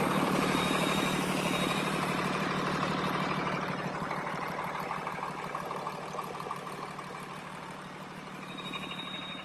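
Freightliner truck's diesel engine idling, heard up close in the engine compartment with a fast, even pulsing and a faint steady whine. Loudest at first, it fades slowly as the listener draws away.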